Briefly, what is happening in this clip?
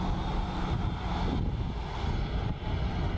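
Airbus A320-family airliner's jet engines running at low power as it turns onto the runway and lines up for take-off, mixed with heavy wind buffeting on the microphone.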